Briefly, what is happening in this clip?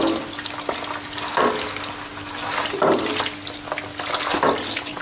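Fettuccine in a thick cream sauce being tossed and stirred with a silicone spatula in a nonstick pan.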